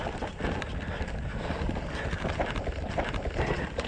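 Mountain bike descending a dirt forest singletrack at speed: wind buffeting the microphone, tyres running over the dirt, and frequent clicks and knocks from the bike rattling over bumps.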